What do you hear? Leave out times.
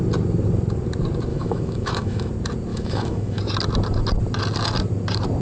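Light metallic clicks and short scrapes as a screwdriver and small parts are worked around a Honda Revo's cam sprocket at the cylinder head, over a low steady hum.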